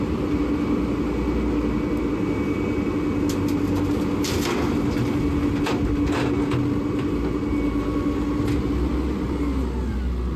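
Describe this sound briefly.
Rear-loader garbage truck running with its hydraulics working the container tipper as a metal container is lifted and emptied into the hopper.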